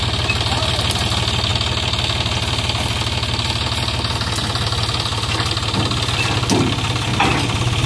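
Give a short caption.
Tractor diesel engine idling steadily with a fast, even knocking beat.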